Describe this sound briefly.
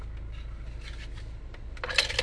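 Steady low road rumble of a moving car, heard inside the cabin.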